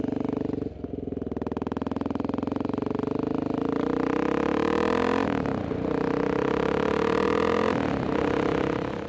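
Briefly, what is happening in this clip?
Honda XR600R single-cylinder four-stroke dual-sport motorcycle engine running while riding along a trail, its revs rising and falling with the throttle.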